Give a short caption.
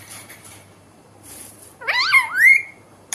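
Rose-ringed parakeet calling.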